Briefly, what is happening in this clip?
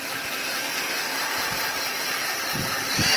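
Mighty Mule gate opener arm's motor and gearbox running steadily as it drives the gate closed.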